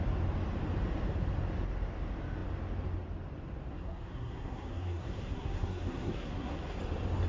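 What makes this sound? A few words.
road traffic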